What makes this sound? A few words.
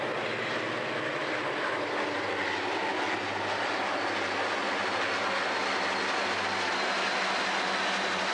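diesel locomotive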